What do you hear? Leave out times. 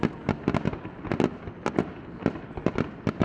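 Aerial fireworks shells bursting in rapid succession: dozens of sharp bangs and crackles.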